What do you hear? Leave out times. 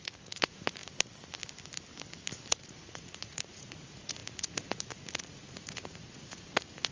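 Campfire of oak logs crackling, with frequent sharp pops over a steady hiss.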